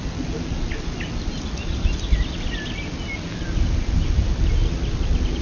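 Outdoor ambience: a low rumble that grows louder about three and a half seconds in, with faint bird chirps and twitters above it.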